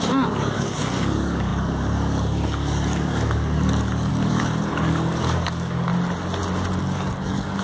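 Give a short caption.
A motor vehicle engine running close by.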